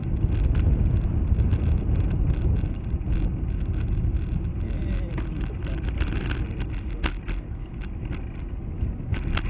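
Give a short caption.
Steady low rumble of a bicycle rolling along the road, with wind on the bike-mounted camera's microphone, and frequent short rattles and knocks as the bike goes over bumps. Cars queued alongside in slow traffic add to the rumble.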